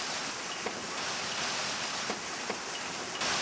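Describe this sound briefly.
Hailstorm with heavy rain.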